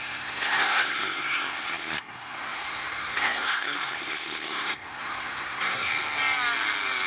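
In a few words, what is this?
rotary tool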